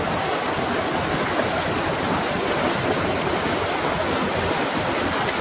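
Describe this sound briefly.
Fast, shallow rocky stream rushing over stones in white-water rapids: a steady, even rush of water.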